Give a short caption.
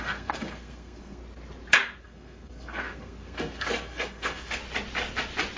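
Chef's knife chopping jalapeno on a plastic cutting mat.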